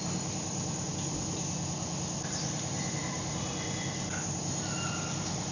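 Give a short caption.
Gas stove burner flame running with a steady rushing hiss as a tomato chars directly over it on a wire-mesh grill, with a few faint clicks and crackles.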